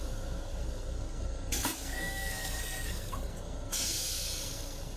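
M7 commuter railcar toilet flushing: a click about two seconds in, then a short steady whine for about a second, then a loud hiss of rinse water washing the stainless-steel bowl near the end. The train's steady low rumble runs underneath.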